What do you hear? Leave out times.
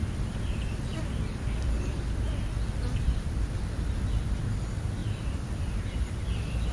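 European starlings feeding at close range, giving several short, faint chirps over a steady low hum.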